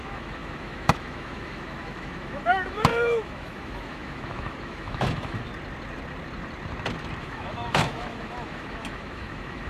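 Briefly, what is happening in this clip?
Diesel engines of halted military vehicles (Humvees and a cargo truck) idling steadily.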